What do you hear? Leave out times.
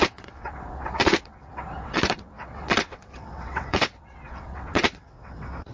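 A mallet driving a hand-held leather hole punch through a leather strip into a wooden board.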